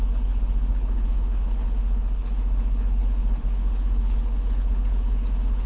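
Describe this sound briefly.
Detroit DD15 diesel engine of a 2016 Freightliner Cascadia running at low speed, heard from inside the cab as a steady low hum.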